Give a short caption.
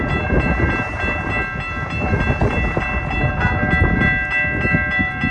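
Commuter train sounds with wind buffeting the microphone in uneven low gusts.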